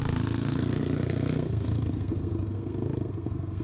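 Apollo X16 125cc four-stroke single-cylinder pit bike engine running as the bike rides away, its note fading steadily. About a second and a half in the engine note drops off sharply and runs on quieter. A nice exhaust note, not very loud.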